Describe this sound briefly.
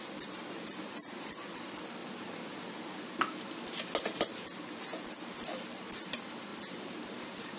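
Steel plate of cooked mango pulp being jiggled and knocked against a stone countertop to spread the pulp evenly.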